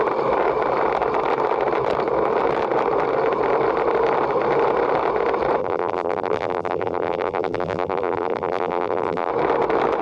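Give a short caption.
Steady rush of wind and road-bike tyre noise while riding at race speed, unchanging throughout.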